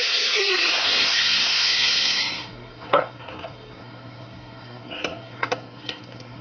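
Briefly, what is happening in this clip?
Dremel rotary tool in a drill-press stand grinding a hole in wet glass with a 1/8-inch diamond bit. It gives a loud steady whine, pitched up by the four-times speed-up. The uploader calls this Dremel noisy and in need of service.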